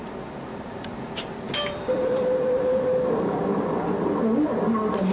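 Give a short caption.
Scale-model traction lift's DC motor and worm-gear sheave drive running: a steady hum.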